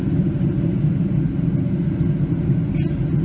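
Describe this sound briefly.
Steady cabin noise of a Boeing 737-600 climbing after takeoff: the low drone of its CFM56-7B turbofans and the rush of air on the fuselage, heard from inside the cabin, with a few faint steady tones over the deep rumble.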